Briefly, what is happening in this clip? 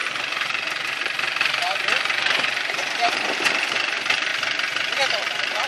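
Modified open-top Jeep's engine running as it drives over loose dirt.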